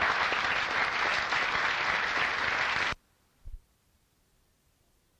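Audience applauding at the close of a lecture, a dense even clapping that cuts off suddenly about three seconds in, followed by near silence and a single soft low thump.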